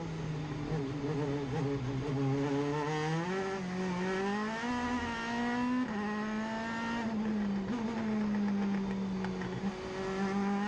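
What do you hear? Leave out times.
Audi RS5 DTM race car's V8 heard from inside the cockpit on a flat-out lap.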